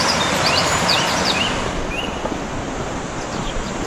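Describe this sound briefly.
Shallow mountain stream running over rocks, a steady rush of water.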